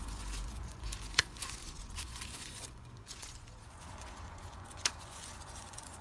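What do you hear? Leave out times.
Wilted clematis stems and leaves crackling and rustling as they are handled and pulled away from a trellis, with scattered small clicks and two sharper ones.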